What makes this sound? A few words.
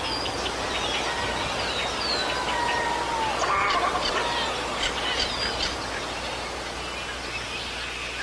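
heron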